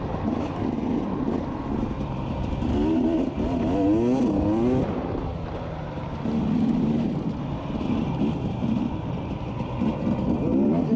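KTM 300 XC's single-cylinder two-stroke engine running under a rider's throttle, revving up and down repeatedly, with quick rising and falling swoops in pitch about three seconds in and again near the end.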